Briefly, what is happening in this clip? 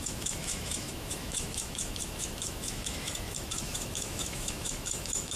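Chalk being scraped with a pointed tool, shaving dust onto a cookie.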